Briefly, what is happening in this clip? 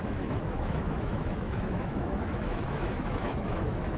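Motorcycle riding along at steady speed: a constant rush of wind and road noise.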